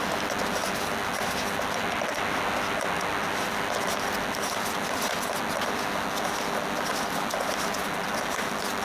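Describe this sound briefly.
Scattered light clicks and ticks of a Pentacon auto 50mm f/1.8 lens being handled in gloved hands, fitted to a camera and its rings turned.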